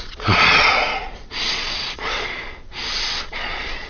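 A man breathing heavily: one loud, gasping breath with a bit of voice about half a second in, followed by a run of rasping breaths roughly every three quarters of a second.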